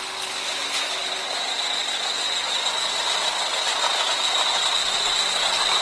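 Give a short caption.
Small coal-fired Gauge 3 live steam tank locomotive hauling a train of wagons along the track: a steady hiss of steam with a constant high-pitched tone over it, and faint clicking of wheels on the rails.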